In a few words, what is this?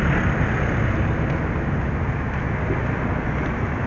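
road traffic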